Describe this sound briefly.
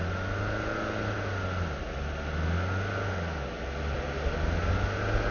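Range Rover Evoque engine revving up and down several times while its front wheels spin in soft sand; the SUV is stuck.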